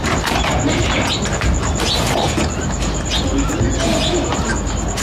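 Birds calling in the background, short high chirps and low cooing, with a few short knocks and scuffs scattered through.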